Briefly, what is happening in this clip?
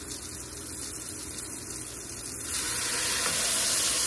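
Sliced mushrooms sizzling in a ceramic-coated frying pan while a wooden spatula stirs them with a run of sharp taps against the pan.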